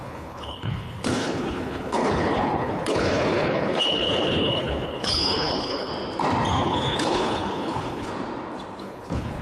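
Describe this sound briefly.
Tennis rally in a large hall.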